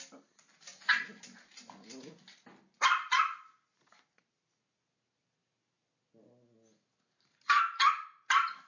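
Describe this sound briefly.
Yorkshire terrier barking: about a dozen short barks, mostly in quick pairs.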